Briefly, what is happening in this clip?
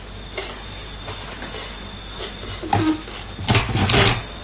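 A hand rummaging inside a cardboard box, a sprig of rosemary brushing and tapping against the cardboard with scattered light knocks and rustles.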